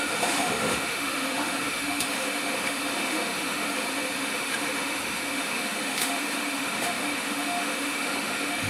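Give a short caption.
A steady mechanical hum made of several held tones, like a fan or small motor running.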